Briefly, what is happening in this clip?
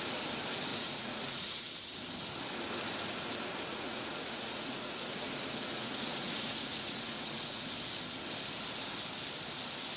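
Wind rushing over a helmet-mounted action camera's microphone on a moving motorcycle: a loud, steady hiss with a high whistle, and the motorcycle's engine running underneath.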